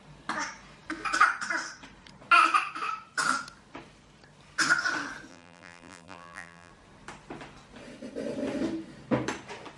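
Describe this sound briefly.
A baby's voice.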